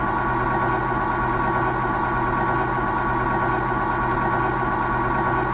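A steady hum holding several tones at an even level, unchanging throughout.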